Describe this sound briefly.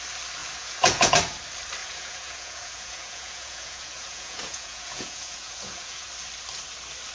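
Vegetables sizzling steadily in a white-lined frying pan.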